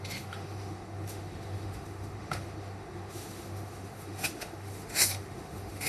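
Hands packing a wet rice stuffing into hollowed-out eggplant and zucchini: irregular soft squelches and small clicks, the strongest about five seconds in, over a faint steady low hum.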